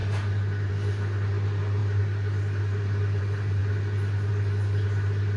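Samsung QuickDrive EcoBubble washing machine running at the start of a cycle: a steady low hum.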